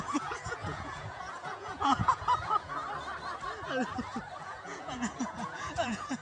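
Young men laughing and snickering in short, broken bursts, loudest about two seconds in.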